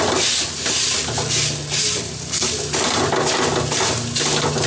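Metal spoon scraping and pressing ground urad dal filling against a kadhai, about two strokes a second, with the oil sizzling under it. The dal is being pressed down as it fries so its raw inside cooks through.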